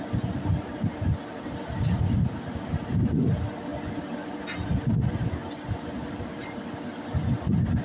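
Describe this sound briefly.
Wind buffeting the microphone in irregular low gusts, over a steady low hum from the ship's machinery.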